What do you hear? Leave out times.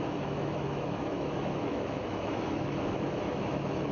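The Il-14's left engine, a Shvetsov ASh-82T radial, running steadily during a ground run-up, heard from inside the cockpit as a loud, even drone.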